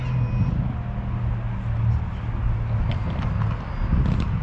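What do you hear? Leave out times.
Outdoor ambience carried by a steady low rumble.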